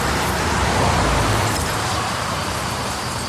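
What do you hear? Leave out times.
A car driving past on the street.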